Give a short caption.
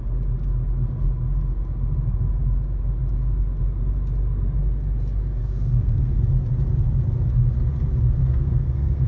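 Steady low rumble of a car's engine and tyres heard from inside the cabin while it drives along a road.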